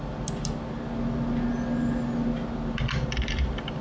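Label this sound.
computer keyboard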